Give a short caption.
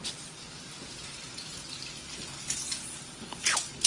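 Cat playing with a feather wand toy: a few short, sharp swishes and taps from the thin wand and the cat's paws on the floor, over quiet room tone.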